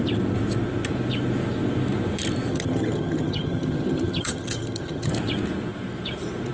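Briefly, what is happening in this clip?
A parcel being cut open with a craft knife and unwrapped by hand: paper and plastic wrapping crinkling and tearing, with frequent small clicks and scrapes of the blade and tape.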